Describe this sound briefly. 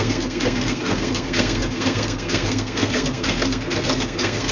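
Outsole stitching machine running steadily, a rapid, even mechanical clatter over a constant motor hum, as it stitches a new leather sole to a shoe's welt.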